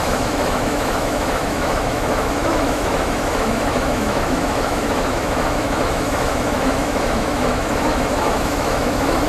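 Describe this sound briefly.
Diesel locomotive engine running steadily, with no change in speed or level.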